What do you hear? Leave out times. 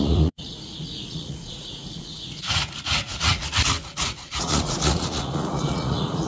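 A wooden masher pounds and squashes pomegranate seeds against the bottom of a glass bowl in irregular strokes.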